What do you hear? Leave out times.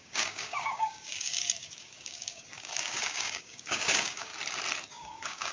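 Thin clear plastic bag crinkling in several bursts as it is handled.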